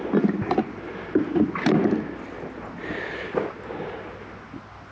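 A few scattered knocks and clatters from handling sheep in a race of metal hurdles, the sharpest about two seconds in, then fading to quiet shuffling.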